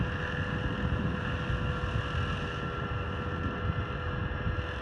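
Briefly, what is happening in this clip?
Valtra N111 tractor engine and its Spearhead hedge trimmer's flail head running steadily while cutting a hedge, with a few steady tones over a low rumble. Some wind on the microphone.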